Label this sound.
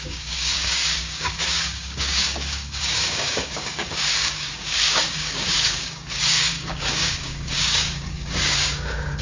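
broom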